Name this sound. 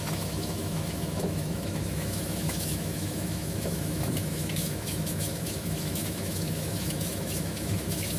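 frying food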